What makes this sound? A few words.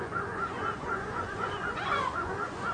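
waterbird flock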